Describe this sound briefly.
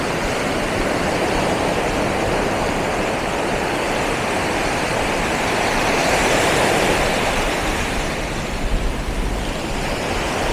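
Small surf breaking and washing up a sandy beach, a steady rushing, with low rumbles of wind on the microphone.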